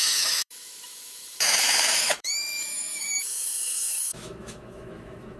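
A flap wheel in a power tool sanding out the inside of a pipe elbow: two loud bursts of gritty, hissing grinding about a second apart. Then the tool whines at a steady high pitch as it spins freely, and it stops about two-thirds of the way through.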